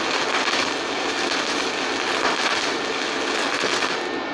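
Shielded metal arc (stick) welding with an E7018 low-hydrogen electrode at 90 amps, DC reverse polarity: the arc crackles and sputters unevenly, then stops about four seconds in. The welder judges the burn at this low setting not good and turns the current up afterwards.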